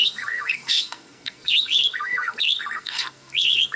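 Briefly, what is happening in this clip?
Budgerigar warbling: a long, fast run of chirps, whistles and chatter, with a few harsh scratchy notes mixed in, in which the budgie imitates a canary's whistling.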